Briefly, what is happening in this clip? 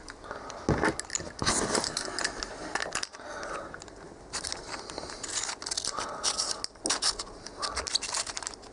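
Hands handling a small metal-bodied laser pointer and its batteries close to the microphone: an irregular run of clicks, scrapes and small rattles as the parts are twisted, tapped and fitted together.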